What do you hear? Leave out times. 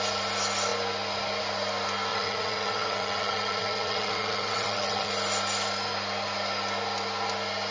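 Small benchtop metal lathe running steadily, its motor humming, while the tool cuts the workpiece with a scraping, rasping sound, broken by several short bursts of higher hiss.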